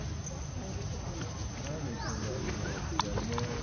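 Outdoor ambience: a steady high-pitched insect drone over a low rumble, with faint, brief vocal sounds and a few clicks in the second half.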